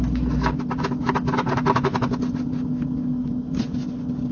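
Black plastic adjustable IKEA cabinet leg being screwed down by hand: a rapid run of small clicks and scrapes from the plastic threads, thinning out after about two seconds, over a steady low hum.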